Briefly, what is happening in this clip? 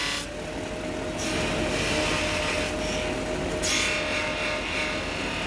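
Motor-driven polishing wheel running with a steady whine and hum, with a knife blade pressed against it in spells, giving a loud hissing rush.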